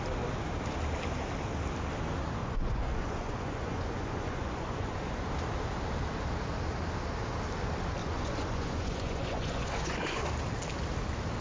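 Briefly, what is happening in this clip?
Steady rushing noise of river water flowing past the bank.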